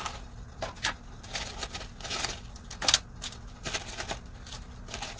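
Scattered light clicks and taps of a metal fork against a disposable aluminium foil pan and paper towel as fried chicken tenders are lifted and set down, irregularly spaced.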